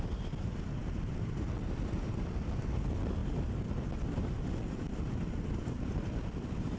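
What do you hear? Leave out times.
Steady wind rush on the camera's microphone over the engine and tyre noise of a SYM GTS 250i scooter cruising at highway speed.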